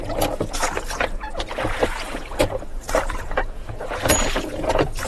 Unieszewo, Jezioro, Wiosła - Paddling boat (2)
Poland, July 2009